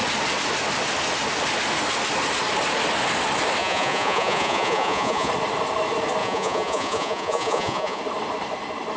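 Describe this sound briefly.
Loaded open-top freight wagons passing close at speed, a steady rumble and clatter of wheels on rail.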